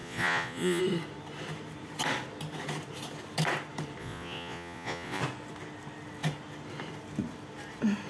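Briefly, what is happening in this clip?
A hard, dense block of palm sugar (gula merah) being broken up with a kitchen utensil.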